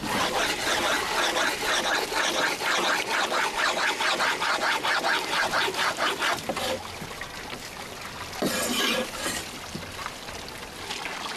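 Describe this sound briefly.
Cleaver-style knife on a wooden cutting board: scattered knocks and taps.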